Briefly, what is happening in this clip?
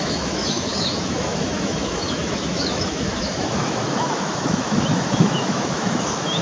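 Steady outdoor background noise, with short high chirps and twitters from small birds scattered throughout.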